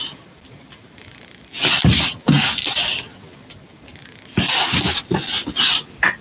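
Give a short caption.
Cardboard shipping case handled with nitrile-gloved hands: slid, turned over and set down on a tabletop mat, giving repeated short bursts of scraping and rubbing with a few sharp knocks among them.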